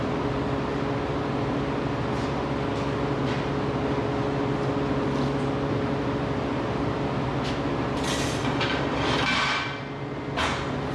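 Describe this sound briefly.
A steady mechanical hum fills the shop.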